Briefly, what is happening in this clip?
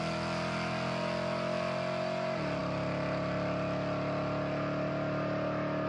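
Big-block V8 of a Chevrolet C10 pickup revving hard through a burnout, its rear tyres spinning on the asphalt.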